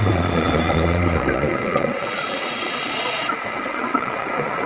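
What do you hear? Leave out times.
Scuba diver breathing through a regulator underwater.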